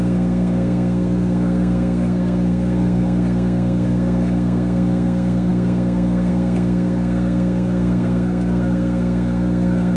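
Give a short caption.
Steady mechanical hum of an aquarium pump, several fixed low tones held without change.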